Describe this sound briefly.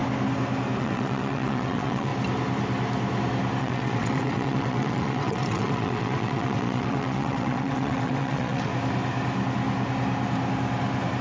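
A steady low electrical hum, like a running kitchen appliance, goes on at an even level.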